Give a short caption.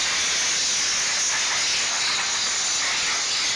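Diesel steam cleaner spraying steam: a loud, steady hiss.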